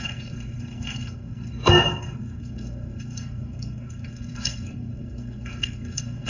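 Kitchen handling noises while raw meatball mixture is weighed and rolled by hand: soft rustling and a single sharp clank with a short ring about one and a half seconds in, over a steady low hum.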